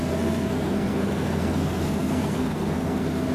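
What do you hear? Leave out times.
Harbour ferry's engine running steadily at cruising speed, a constant low drone, with the rushing wash of its wake churning alongside the hull.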